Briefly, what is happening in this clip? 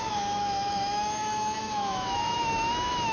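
Pneumatic cut-off tool with an abrasive disc cutting stainless-steel tubing. It whines at high pitch.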